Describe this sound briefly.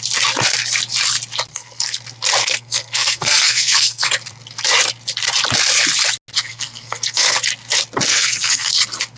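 Bowman Chrome football card pack wrappers being torn open and crinkled by hand, in quick irregular bursts of tearing and rustling.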